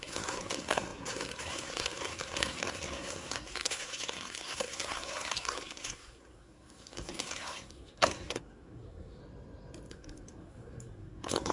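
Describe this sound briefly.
Stainless steel wire whisk mixing thick batter in a glass bowl.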